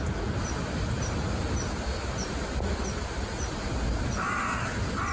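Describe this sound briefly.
A crow cawing.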